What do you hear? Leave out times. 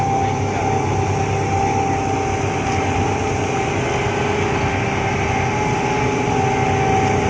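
Preet 987 combine harvester running.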